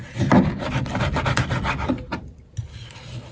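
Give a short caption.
Chef's knife cutting raw chicken breast on a wooden cutting board.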